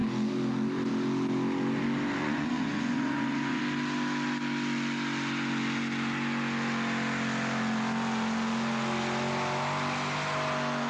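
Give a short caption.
Modified pulling tractor with four alcohol-fuelled Ford engines running flat out under load as it drags the weight sled down the track, the engine note held high and steady.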